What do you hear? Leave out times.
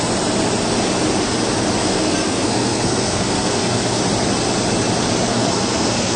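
Laser cladding equipment running: a steady hiss over a low hum that does not change.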